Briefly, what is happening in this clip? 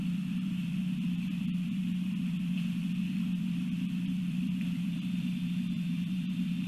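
Steady low hum with a constant, fainter high-pitched hiss above it; nothing starts, stops or changes.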